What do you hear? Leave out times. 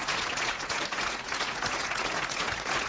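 Live audience applauding.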